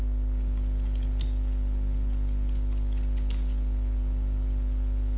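Computer keyboard keystrokes, a scattered few faint clicks as a text prompt is typed, over a steady low electrical hum that is the loudest thing heard.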